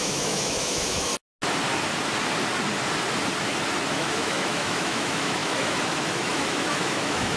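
Heavy tropical rain pouring down steadily in a downpour. The sound cuts out completely for a moment about a second in, then the same steady rain resumes.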